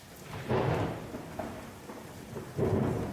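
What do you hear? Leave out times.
Heavy rain with thunder: a steady hiss of rain.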